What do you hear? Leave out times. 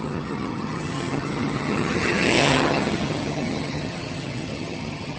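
Road traffic beside the path: a motor vehicle passes close by.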